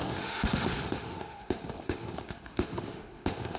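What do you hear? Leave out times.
Fireworks going off.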